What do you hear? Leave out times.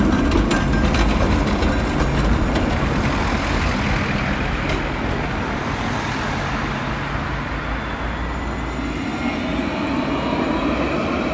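Alstom Citadis electric trams running on street track: a low rumble of wheels on the rails with a steady electric motor whine.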